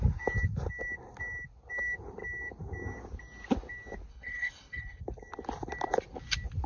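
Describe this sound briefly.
A car's door-open warning chime beeping in an even, rapid series while a door stands open, with a few knocks and rustles among the beeps.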